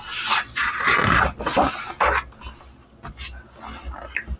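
A picture-book page being turned by hand: paper rustling and sliding for about two seconds, with a short tap near the end of the turn.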